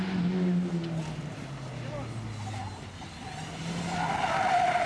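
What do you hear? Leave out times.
Skoda Octavia estate driven hard around a tight course, its engine revving up and falling back over and over as it accelerates and brakes between corners. Its tyres squeal several times in the corners.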